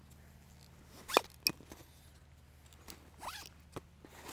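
Spotting scope being slid into a nylon backpack: fabric scraping and rustling, with two sharp snaps about a second in and smaller scrapes and a click later on.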